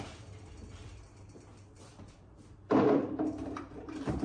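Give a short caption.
A plastic bag being handled, crinkling and rustling in irregular bursts, mixed with clicks and knocks of things set down on a stone countertop.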